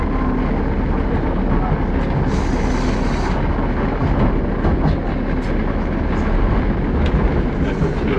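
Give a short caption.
Tram heard from inside the passenger car.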